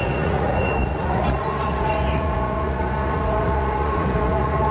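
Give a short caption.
Ship's deck crane winch running under a steady low rumble.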